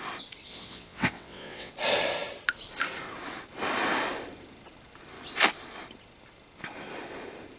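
A person sucking water through a personal water-filter straw from a puddle, with three heavy breaths through the nose between sips and a few sharp clicks and slurps; one click just past halfway is the loudest sound.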